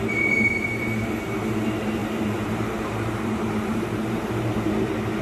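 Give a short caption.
Suburban passenger train running steadily, with a continuous low hum and rumble.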